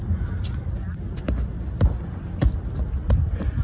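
A child's bare feet and hands slapping on pavement as he runs up and tumbles: a handful of sharp slaps roughly half a second apart over a low steady rumble.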